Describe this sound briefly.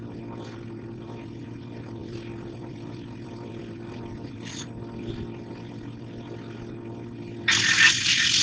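Steady low drone of a running engine from the tree-trimming work.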